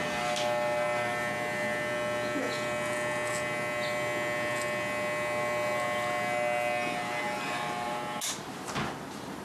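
WAHL Basic electric pet clipper running with a steady hum as it trims the fur around a miniature schnauzer's ear. It cuts off with a sharp click about eight and a half seconds in.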